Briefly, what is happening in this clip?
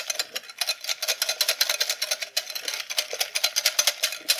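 Wire whisk beating a thick pumpkin custard mixture in a large glass measuring bowl: rapid, steady clicking of the wires against the glass.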